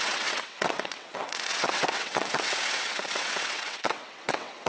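Lesli Rock 'n Roller firework cake firing: sharp bangs over a continuous crackle from the bursting stars. It thins out about four seconds in, leaving a last few single bangs near the end.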